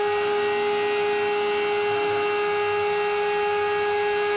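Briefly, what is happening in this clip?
CNC router spindle running at a steady high pitch while milling polystyrene sheet, over a steady rushing hiss from the vacuum dust extraction.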